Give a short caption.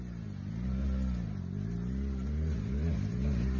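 Superbike engine revving hard.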